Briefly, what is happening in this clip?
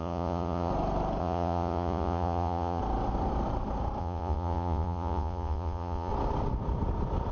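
Go-kart engine running at speed on a lap, heard from the driver's seat. Its pitch falls and climbs again several times as the revs drop and pick back up, over a steady low rumble.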